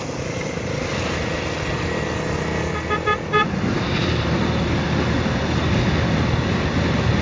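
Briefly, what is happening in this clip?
Motorcycle riding along a highway, with steady engine, wind and road noise.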